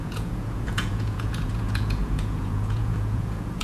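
Computer keyboard keys pressed in scattered, irregular taps as code is edited, over a low steady hum.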